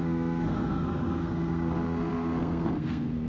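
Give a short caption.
Bajaj Pulsar 200AS single-cylinder engine held at a steady high pitch near top speed, heard from the rider's seat with wind rushing over the microphone.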